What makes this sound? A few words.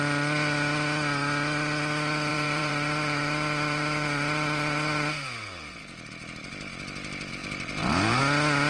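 brush cutter engine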